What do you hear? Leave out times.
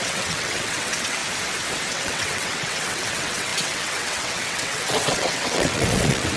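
Heavy rain falling steadily, with three rolls of thunder.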